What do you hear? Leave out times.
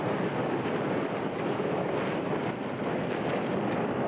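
First-year sea ice breaking and grinding along a container ship's steel hull as the ship pushes through it: a loud, continuous rushing noise with an irregular crackle, mixed with wind on the microphone.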